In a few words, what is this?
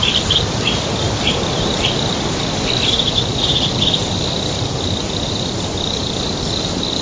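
cricket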